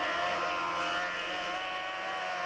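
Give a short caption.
Hillclimb race cars driven flat out past the spectators, engines revving hard and climbing in pitch through the gears. Several short passes are cut one after another, each ending abruptly.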